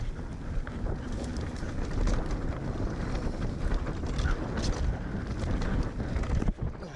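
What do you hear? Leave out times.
Wind buffeting the microphone of a mountain bike riding fast down a dirt singletrack, with the tyres rumbling over the trail and short rattles and clicks from the bike over bumps.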